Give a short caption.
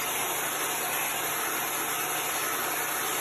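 Handheld dryer blowing air to dry wet chalk paste: a steady rushing whoosh with a low motor hum.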